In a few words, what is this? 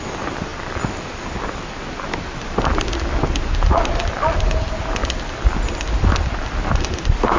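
footsteps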